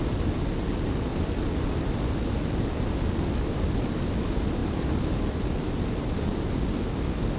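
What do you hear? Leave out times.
Steady rush of wind buffeting the camera microphone on a moving Suzuki Bandit motorcycle, with engine and road noise underneath.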